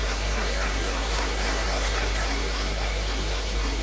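Steady low electrical mains hum, with faint background voices.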